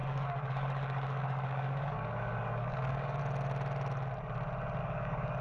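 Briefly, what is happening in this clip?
Front-loader tractor's engine running steadily, heard close up from the hood as the tractor drives.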